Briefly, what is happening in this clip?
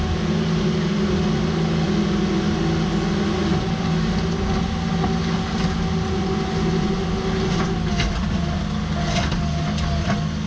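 Cat 305.5E mini excavator's diesel engine running steadily while it digs, heard from the operator's seat, its note shifting a little as the hydraulics take load. There are a few scattered knocks from the bucket working in rocky soil.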